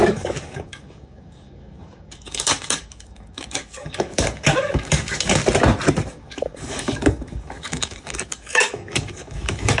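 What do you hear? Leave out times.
Cardboard boxes being handled and folded, with packing tape pulled off a handheld tape gun dispenser in short tearing runs and pressed down along the box seams. The sound comes in bursts of rustling, clicks and knocks separated by brief pauses.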